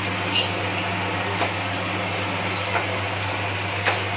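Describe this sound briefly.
Fenugreek seeds sizzling in hot oil in a kadhai, with a few scattered crackles, over a steady low hum.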